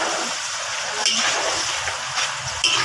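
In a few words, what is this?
frying meat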